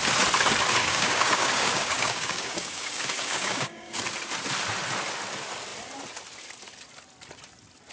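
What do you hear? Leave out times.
Wet, freshly landed fish sliding out of a tipped stainless-steel tote and spilling into plastic tubs.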